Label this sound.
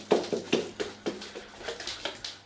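duck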